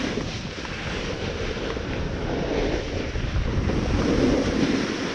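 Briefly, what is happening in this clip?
Snowboard sliding down a groomed slope, its edges scraping and hissing over the snow in swells that rise and fall with each turn, under wind rushing across the camera's microphone.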